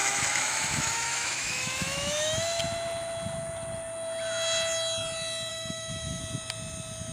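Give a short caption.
Radio-controlled F-15 jet's 64 mm five-blade electric ducted fan, driven by a 4500 kV outrunner motor, spooling up to full throttle for takeoff.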